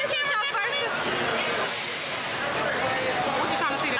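Women talking close to the camera over background chatter, with a short hiss about two seconds in.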